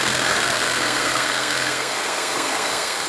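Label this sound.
jigsaw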